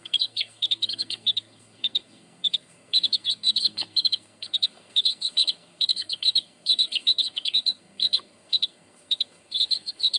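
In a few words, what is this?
chick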